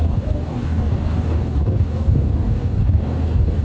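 A passenger ferry's engine running steadily with a low hum while under way, with wind buffeting the microphone.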